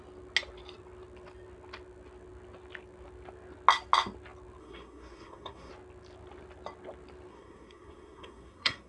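Metal spoon and fork clinking against a ceramic rice plate and soup bowl while eating: scattered sharp clinks, the loudest a quick pair about three and a half seconds in and another near the end, over a faint steady hum.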